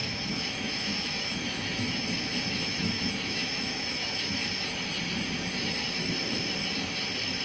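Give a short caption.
Night insect chorus: a steady high-pitched trilling that breaks off briefly now and then, with a faint regular pulsing chirp above it, over a low irregular background noise.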